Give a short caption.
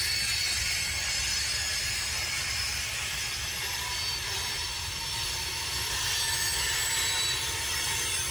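Coal train hopper cars rolling past on the track.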